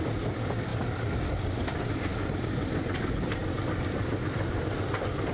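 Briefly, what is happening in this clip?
Pair of class 37 diesel locomotives hauling the train, heard from an open coach window.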